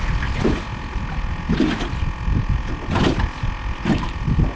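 Wind rumbling on the microphone and choppy water splashing against a small boat's hull every second or so, over a faint steady whine from the bow-mounted electric trolling motor holding the boat on spot-lock.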